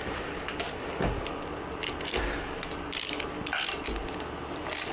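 A 9/16 ratchet clicking in several short runs as the timing cover bolts on a Pontiac 350 V8 are snugged up against the new gasket.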